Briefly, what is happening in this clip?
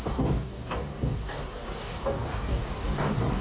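Narrow-gauge steam train carriage running slowly: a steady rumble from the wheels, with frequent clicks and clunks over rail joints and points.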